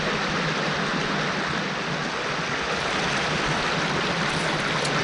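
Small forest creek running steadily: an even rush of flowing water.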